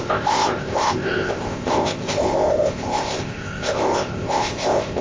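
Charcoal pencil scratching on sketch-pad paper in a run of short, quick shading strokes.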